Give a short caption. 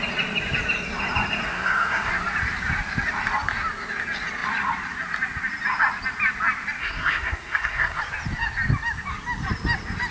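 Greylag geese honking faintly in an irregular run of short calls.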